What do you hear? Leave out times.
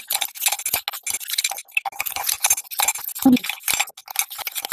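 Metal spoon beating instant coffee, sugar and a few drops of water in a ceramic mug, whipping it into a thick paste: rapid, continuous scraping and clinking of the spoon against the inside of the mug.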